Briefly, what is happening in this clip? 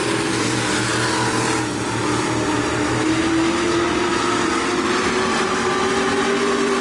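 Several vintage-bodied dirt-track race cars racing in a pack, their engines running hard with a pitch that rises and falls continuously.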